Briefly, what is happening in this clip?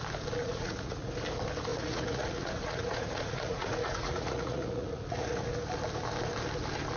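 Spatula stirring beaten egg whites into melted chocolate in a glass bowl, loosening the chocolate mixture: faint, soft, irregular scrapes and squishes over a steady low hum.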